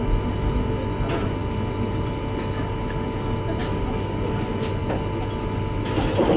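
Restaurant room tone: a steady electrical hum with a few faint clicks of chopsticks against a ceramic rice bowl, and a short louder noise near the end.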